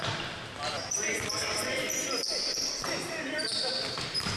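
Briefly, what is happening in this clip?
Live basketball game in a gymnasium: the ball bouncing on the hardwood court, short high sneaker squeaks, and players calling out, all echoing in the hall.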